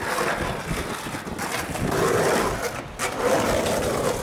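Skateboard wheels rolling over rough street pavement: a steady gritty rumble, with a short break about three seconds in.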